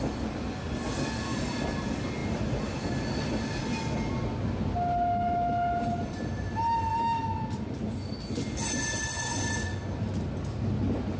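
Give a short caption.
Indian Railways LHB passenger coaches rolling past: a steady rumble of steel wheels on the rails, with high-pitched wheel squeal that comes and goes several times.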